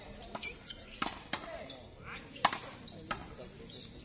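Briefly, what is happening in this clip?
Frontón rally.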